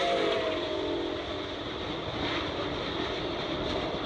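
Nickel Plate Road 765, a 2-8-4 Berkshire steam locomotive, passing with its whistle sounding over the running noise of the train. The whistle's chord sags in pitch and fades about a second in, leaving the steady rumble of the locomotive and cars.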